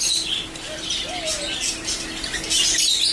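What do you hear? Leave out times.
Small birds chirping repeatedly in short high bursts, over a steady low hum.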